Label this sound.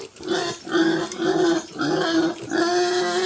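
pig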